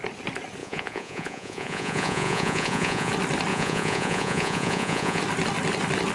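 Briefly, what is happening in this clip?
Miniature multi-cylinder model internal-combustion engine running with a rapid, even mechanical clatter.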